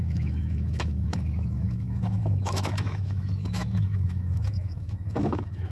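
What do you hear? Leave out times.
A hatchet chopping into green bamboo poles: sharp, irregular knocks, often several in quick succession, over a steady low motor hum.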